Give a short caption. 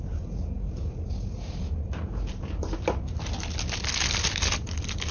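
A few light clicks.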